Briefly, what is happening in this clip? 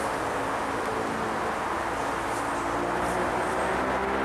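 A flying insect buzzing close to the microphone, its wavering drone rising and falling, over a steady outdoor background hiss.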